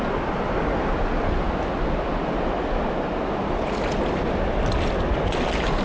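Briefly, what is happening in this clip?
Steady rushing of river water.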